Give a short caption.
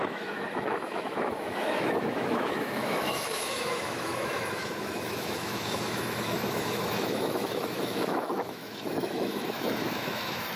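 Double-stack container freight cars rolling past at close range, steel wheels rumbling and clacking over the rail.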